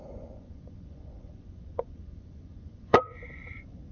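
A PCP air rifle firing a single shot: one sharp crack followed by a brief ringing tone. Lighter clicks come about a second before and a second after the shot.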